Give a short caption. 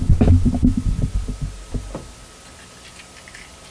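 Cardboard trading-card boxes being handled and set down on a desk mat.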